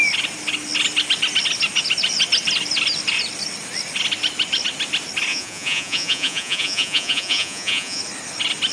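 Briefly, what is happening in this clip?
White-browed bulbul singing: repeated bursts of fast, rattling, discordant babbling notes separated by short pauses.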